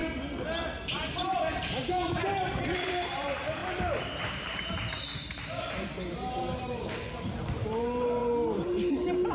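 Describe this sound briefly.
Basketball game on a hardwood gym floor: a ball being dribbled in repeated thuds, short high sneaker squeaks, and indistinct shouts from players and people courtside, all echoing in a large hall.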